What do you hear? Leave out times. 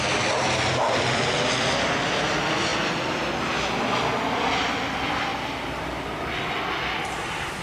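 A twin-turboprop airliner on final approach passes low overhead, its propellers and engines humming.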